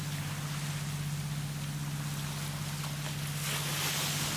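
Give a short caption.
Small ocean waves breaking and washing up a sandy beach.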